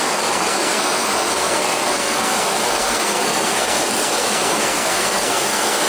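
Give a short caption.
Steady, even rushing noise with no distinct sounds standing out from it.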